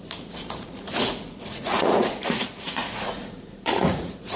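Large kitchen knife cutting a whole pineapple in half on a plastic cutting board: a series of sharp cuts and knocks, the loudest about two seconds in.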